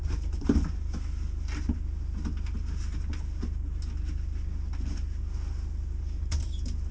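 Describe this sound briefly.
Cardboard boxes being handled and packed: rustling and a scatter of light knocks.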